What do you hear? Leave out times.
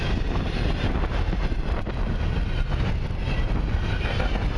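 Freight train of double-stack intermodal well cars rolling past close by: a loud, steady rumble of steel wheels on rail, with a constant run of clicks as the wheels cross rail joints.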